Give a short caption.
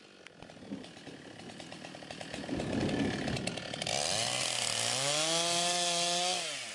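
Gasoline chainsaw cutting through a thick downed tree trunk.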